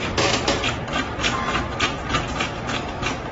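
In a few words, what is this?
screwdriver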